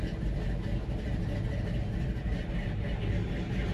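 BluePrint 383 small-block V8 in a 1962 Chevrolet C10 pickup running steadily at low speed, heard from inside the cab.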